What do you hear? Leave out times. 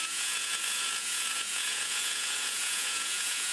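Die grinder running steadily with a large carbide burr cutting into the aluminium of a big-block Chevy cylinder head's exhaust port, rolling down the boss around the valve guide: a steady high whine over a hissing cut.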